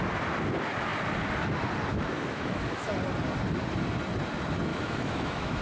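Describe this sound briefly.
Low-floor electric street trams rolling past along with road traffic: a steady rumble and hiss of wheels on rail.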